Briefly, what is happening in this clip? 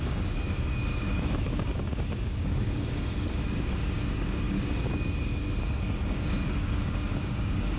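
Helicopter in flight, heard from on board: a steady high turbine whine over dense, loud rotor and engine noise.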